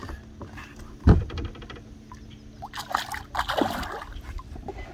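A low thump against the boat about a second in, then a splash and water sloshing as a bass is released over the side back into the lake.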